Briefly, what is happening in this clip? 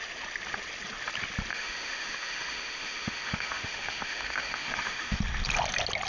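Shallow stream water running and trickling over rocks right at the camera.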